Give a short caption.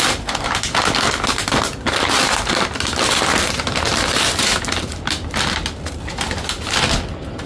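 Brown kraft-paper courier envelope being handled and pulled open by hand.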